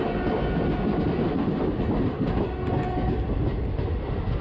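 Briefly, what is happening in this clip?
Passenger train running at speed, heard from an open coach door.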